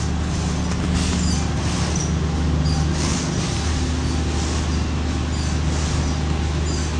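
Four-colour central-impression flexographic printing press running, a steady mechanical drone: a low hum under an even hiss.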